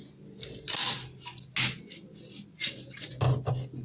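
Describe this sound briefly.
Angle grinder with a wire cup brush running steadily against a rusty steel pruner part clamped in a vise, stripping the rust.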